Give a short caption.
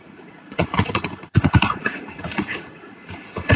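Typing on a computer keyboard: several bursts of quick key clicks separated by short pauses.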